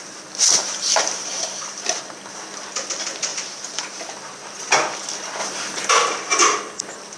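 A Rottweiler chewing on a raw, frozen whole turkey: irregular crunches and cracks of teeth on meat and bone, the sharpest about half a second in and another cluster between four and a half and six and a half seconds in.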